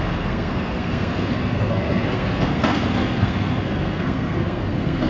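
Outdoor street ambience: a steady low rumble of nearby road traffic.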